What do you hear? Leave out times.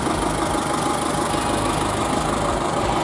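YuMZ tractor's diesel engine running steadily, at an even level with no revving.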